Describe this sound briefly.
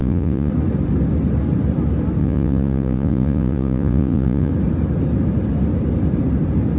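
Steady low roar of an airliner cabin during the climb after takeoff: jet engine and airflow noise heard from a window seat.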